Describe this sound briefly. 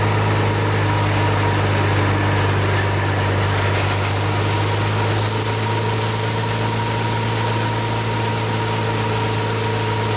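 Gleaner combine engine running steadily.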